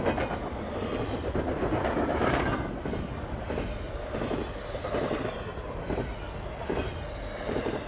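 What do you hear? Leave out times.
Double-stack container train's loaded well cars rolling past, steel wheels clicking over the rail joints in an even rhythm over a continuous rumble that swells and eases as the cars go by.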